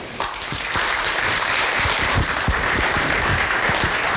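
Congregation applauding, a dense patter of many hands clapping that builds up about half a second in and dies away near the end.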